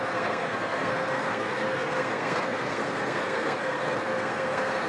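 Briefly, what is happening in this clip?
Steady machinery noise with a constant mid-pitched hum running over it.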